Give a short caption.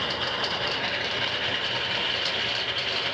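Wood lathe running with no workpiece, its motor and variable-speed pulley drive turning the spindle at roughly 700 to 1,000 RPM: a steady mechanical hum with a faint high whine.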